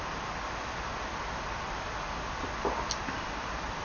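Steady hiss of room tone and microphone noise, with one faint short sound about three seconds in.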